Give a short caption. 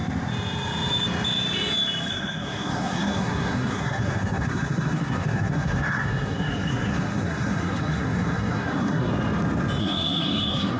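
Riding a motorcycle through city traffic: steady engine and road noise.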